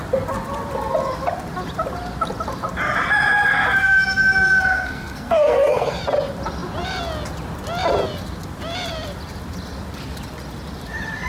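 A rooster crowing, one long held call of about two seconds, among hens clucking and giving short squawks. A second, fainter crow comes near the end.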